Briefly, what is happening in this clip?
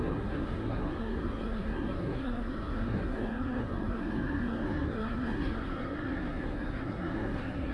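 ATV engine running steadily under way, its note rising and falling with speed.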